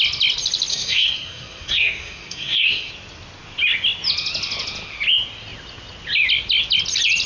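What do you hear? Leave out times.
Several songbirds singing in an overlapping morning chorus.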